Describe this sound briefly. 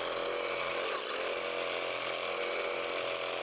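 Cordless reciprocating saw running steadily, its blade cutting into the trunk of a living tree.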